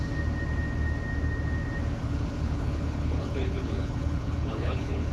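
Irish Rail 29000 class diesel multiple unit idling while standing still, a steady low rumble heard from inside the passenger car. A thin steady high tone sounds over it and stops about two seconds in.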